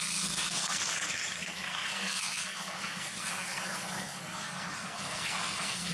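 Leaves and twigs rustling as a young macaque pulls at a low leafy branch, over a steady low hum.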